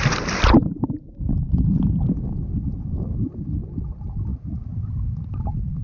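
A snorkeler jumps off a dock into the water with a splash. About half a second in, the high end cuts off as the sound turns muffled and heard from underwater, leaving low sloshing and rumbling of water and bubbles.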